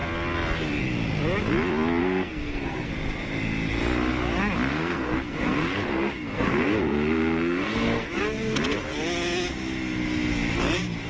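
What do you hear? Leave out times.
Dirt bike engine under hard riding, its pitch climbing and dropping over and over as the throttle opens and closes and the gears change.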